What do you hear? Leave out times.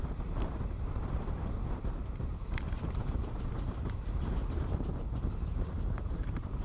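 Passenger train running at speed, heard from an open carriage window: a steady rumble of wheels on the rails mixed with wind buffeting the microphone.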